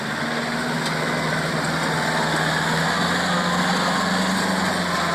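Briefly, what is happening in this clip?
Kubota compact tractor's diesel engine running as the tractor drives past on gravel.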